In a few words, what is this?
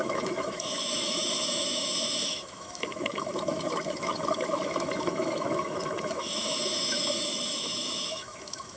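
scuba regulator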